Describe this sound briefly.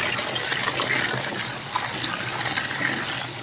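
A stream of water pouring into a basin of water while hands swish and lift bunches of papaya flowers and takokak greens in it, splashing.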